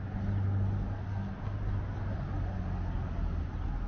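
Street traffic: a motor vehicle's engine gives a low, steady hum over road noise, loudest about half a second to a second in.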